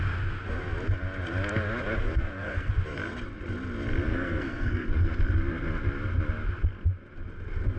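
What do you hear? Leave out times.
KTM 200 XC-W's two-stroke dirt-bike engine, heard from the rider's own helmet camera, revving up and down constantly as the throttle is worked over rough trail, with knocks from the bike over the ground.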